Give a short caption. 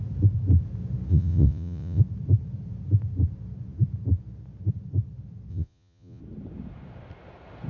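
Crickets chirping briefly.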